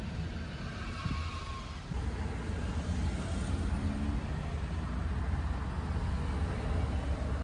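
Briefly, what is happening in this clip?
Road noise inside a moving car.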